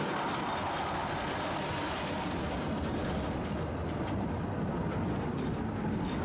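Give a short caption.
Tram running along its rails, heard from inside the car: a steady rumble of wheels on track.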